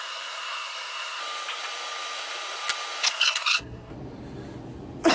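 Small clicks and squeaks from plastic servo-lead connector pins being handled, about three seconds in, over a faint steady hiss with a thin whine. A loud cough about five seconds in.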